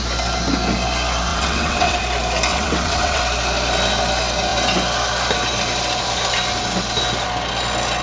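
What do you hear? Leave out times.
Bolt feeder running: steel bolts clattering and rattling continuously through a reciprocating ram elevator and straight-line vibratory orientor, over a steady low hum.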